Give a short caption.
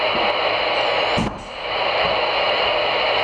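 CRE 8900 CB radio receiving on channel 22, its speaker giving a steady loud band of static hiss with no voice coming through.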